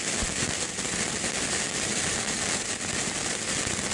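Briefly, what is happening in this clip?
Burning fuse hissing and sputtering steadily, with a dense scatter of fine crackles and a few sharper pops.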